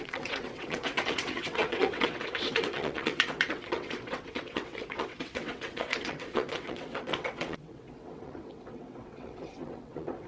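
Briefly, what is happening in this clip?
Plastic zip bag of pancake mix and almond milk being shaken and squeezed to mix the batter.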